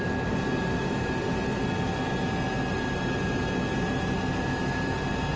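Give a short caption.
Heavy engine running steadily under load with a constant whine over it, typical of a rotator wrecker's engine and hydraulics working while an overturned mixer truck is winched upright.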